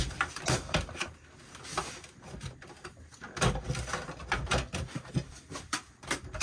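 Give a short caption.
Plastic casing of an APC Back-UPS 1400 being handled as its top cover is worked loose: irregular plastic clicks, knocks and scrapes.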